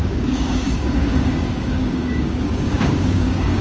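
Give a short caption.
Freight train autorack cars and flatcars rolling past: a steady rumble with wheels clacking over rail joints, and several short, high-pitched wheel squeals.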